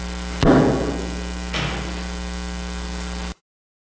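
Steady electrical mains hum, with one sharp knock that rings on briefly about half a second in and a fainter knock a second later; the hum cuts off suddenly near the end.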